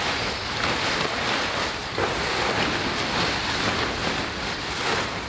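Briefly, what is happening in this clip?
Hilleberg Una tent's nylon fabric rustling and crinkling as it is pulled out and unfolded.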